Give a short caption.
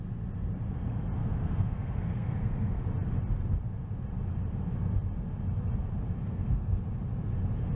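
Steady low rumble of a car driving, engine and tyre noise heard from inside the cabin.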